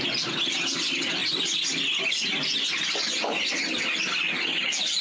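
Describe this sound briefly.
Many caged lovebirds and other small parrots calling at once: a loud, continuous high-pitched chatter full of short, repeated chirps.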